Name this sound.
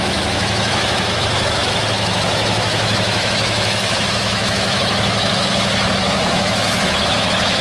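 freight train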